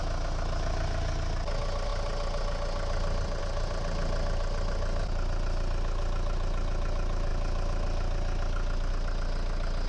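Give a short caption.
Classic Mercedes-Benz W123 engine idling steadily, with its accessory drive belts running.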